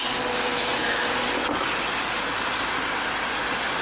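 Steady noise of an idling car and its surroundings coming in through the open driver's window, with a sharp click about one and a half seconds in.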